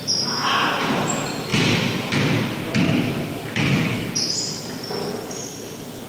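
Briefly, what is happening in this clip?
Basketball bouncing on a hardwood gym floor, a series of sharp thuds echoing in a large hall, with sneakers squeaking on the floor between them.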